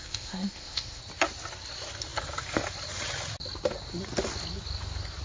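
Leaves and twigs rustling and snapping in scattered clicks, with a longer rustle near the middle, over a steady high insect chirr.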